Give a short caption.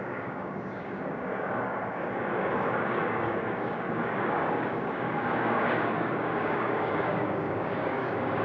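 Twin-engine Boeing 777 airliner on landing approach with its gear down, passing low overhead: the jet engine noise grows steadily louder as it comes nearer.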